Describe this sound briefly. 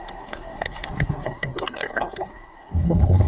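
Water heard from inside an underwater camera's housing: a steady gurgling hiss.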